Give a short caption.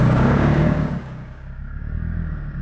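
ATV engine running as it pushes through flood water, with the throttle let off and opened again.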